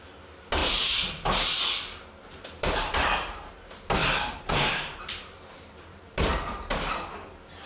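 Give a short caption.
Strikes landing on a hanging heavy punching bag, thudding in quick combinations of two to four hits with short pauses between them.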